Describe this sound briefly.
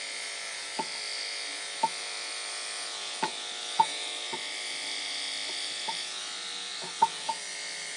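Electric hair clippers buzzing steadily as they cut the short hair at the nape of the neck.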